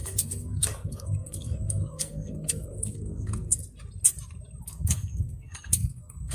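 Irregular small clicks and crackles over a steady low rumble, with a faint high steady tone throughout.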